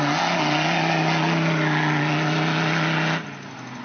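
Off-road trial 4x4's engine held at high, steady revs while its big mud tyres spin and throw dirt on a steep climb. The engine drops off sharply about three and a half seconds in.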